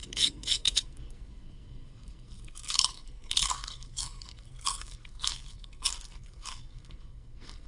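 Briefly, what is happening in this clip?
Potato chips being crunched and chewed up close.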